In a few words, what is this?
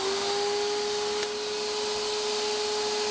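router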